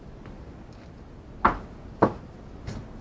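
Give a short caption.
Kitchen knife slicing through a block of Spam and knocking on the cutting board under parchment paper: four sharp knocks at uneven intervals, with a couple of fainter taps between.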